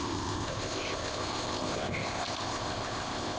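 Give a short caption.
Car engine idling steadily.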